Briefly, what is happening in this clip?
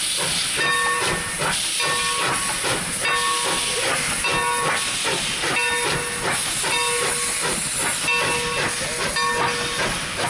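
Steam locomotive No. 30 of the Texas State Railroad letting off steam in a loud hiss.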